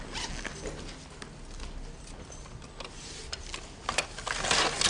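Gear being handled in an open equipment bag: scattered small clicks and knocks, with a louder rustling scrape near the end.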